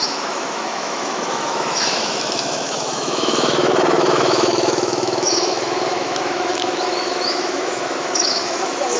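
A motor vehicle passing, its engine sound swelling up and fading away about three and a half to four and a half seconds in, over steady outdoor ambience with short high chirps repeating every second or two.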